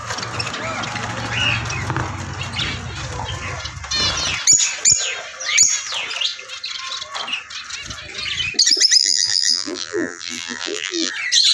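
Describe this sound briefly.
A flock of caged society finches fluttering about and chirping: soft wingbeats and many short, high chirps.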